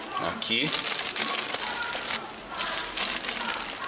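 Clear plastic bag crinkling and rustling as it is folded and pressed by hand around a ball of damp sphagnum moss wrapped on a branch. Short, irregular crackles run throughout, with a brief voice sound a little before half a second in.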